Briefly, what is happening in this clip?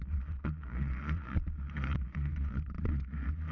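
Skis sliding and scraping over snow, heard through a camera mounted on the ski boot.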